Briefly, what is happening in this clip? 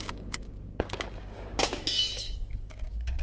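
Saiga 12 12-gauge shotgun firing three long rapid bursts, each one emptying a 20-round MD-20 drum without a stoppage. Between the bursts come scattered clicks and clatter as the empty drum is swapped for a fresh one.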